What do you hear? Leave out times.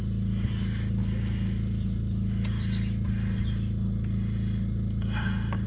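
Steady low mechanical hum from a running machine, with a few light clicks and taps from handling parts and screws.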